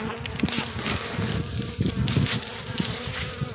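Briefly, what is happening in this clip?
A swarm of Russian honey bees buzzing steadily around a comb frame lifted out of the hive, close to the microphone, with scattered light clicks.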